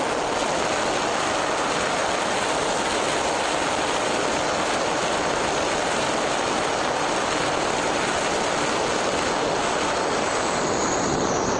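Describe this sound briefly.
Onboard audio from an RC flying wing in flight: a steady rush of wind over the airframe mixed with the aircraft's motor and propeller.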